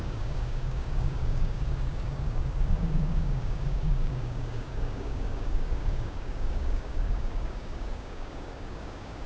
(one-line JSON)
{"title": "quarry, Marušići, Croatia - void voices - stony chambers of exploitation - reflector", "date": "2012-09-10 14:15:00", "description": "broken reflector moved by wind, hitting metal column", "latitude": "45.41", "longitude": "13.74", "altitude": "269", "timezone": "Europe/Zagreb"}